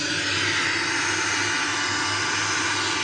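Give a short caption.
Z-Plus tower home theater speaker hissing with untuned FM radio static: a loud, steady rushing noise with a low hum underneath.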